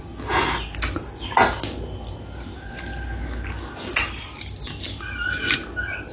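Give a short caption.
Close-up eating sounds: chewing, with scattered short clicks of a metal spoon against a ceramic rice bowl.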